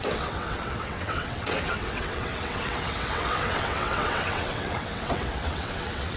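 Electric RC rally cars driving on a dirt track: faint motor whine rising and falling, with three sharp knocks, the loudest about a quarter second in.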